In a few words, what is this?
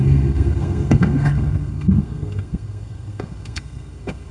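toy sound module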